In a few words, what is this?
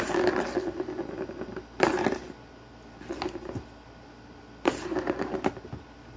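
cat toy ball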